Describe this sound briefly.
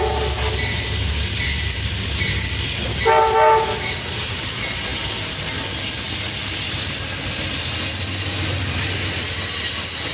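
Amtrak GE P42DC diesel locomotive passing.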